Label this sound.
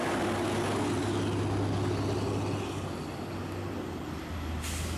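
fire engine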